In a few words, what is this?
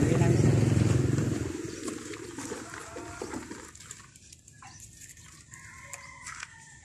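vehicle engine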